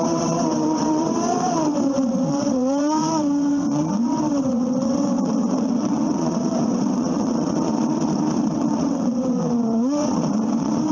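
Polaris 340 Classic snowmobile's two-stroke engine running under way, its pitch rising and falling as the throttle is worked. It drops low a few times and climbs sharply about nine and a half seconds in.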